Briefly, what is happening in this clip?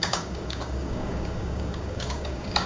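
A few faint, scattered computer keyboard keystrokes as a short word is typed, over a faint low hum.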